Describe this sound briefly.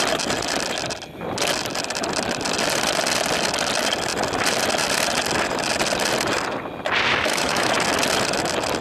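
Mountain bike riding fast down a dirt trail, heard from a camera on the bike: a loud, steady rush of tyre and wind noise, broken by several brief lulls.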